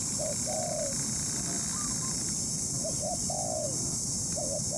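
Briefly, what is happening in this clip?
Spotted doves cooing: a run of short, arched coo notes, often in pairs, repeating with brief pauses.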